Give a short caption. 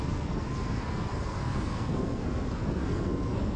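Car driving at steady speed on a highway: continuous tyre rumble and wind rush, with a faint steady whine.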